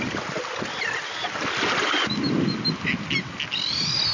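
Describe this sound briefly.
Royal terns calling: scattered short, harsh calls.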